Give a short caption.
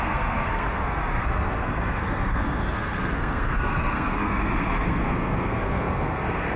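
Distant jet airliner engines running: a steady rushing noise, with low wind rumble on the microphone underneath.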